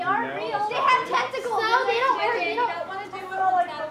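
Speech only: several voices, children among them, talking and calling out over one another.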